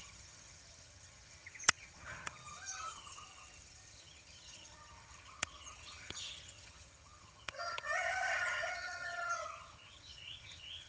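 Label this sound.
rooster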